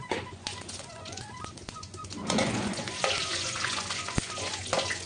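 Peanuts and tempering spices frying in hot oil in a metal kadai, with a ladle stirring them. The sizzling and crackling grows much louder about two seconds in.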